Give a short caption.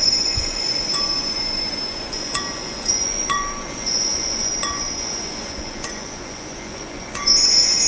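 Chimes ringing in irregular clusters of strikes, high bright tones that fade slowly between clusters.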